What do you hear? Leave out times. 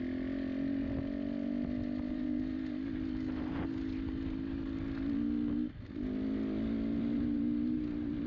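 A vehicle engine running hard at high, fairly steady revs, its pitch dipping briefly and picking back up several times.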